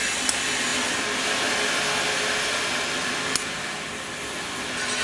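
A steady hiss like a fan running, with two small sharp metal clicks from the orrery's brass clock wheels being handled, one about half a second in and one about two-thirds through.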